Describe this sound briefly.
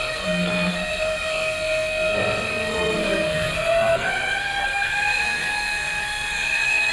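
Electric lift's motor and hydraulic pump whining steadily as it holds and raises a heavy load.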